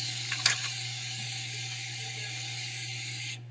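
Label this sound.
faucet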